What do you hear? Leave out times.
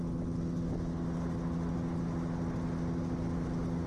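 Motorcycle engine running steadily at highway cruising speed, a constant hum that holds one pitch throughout.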